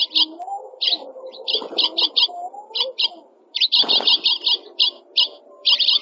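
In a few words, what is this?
house finch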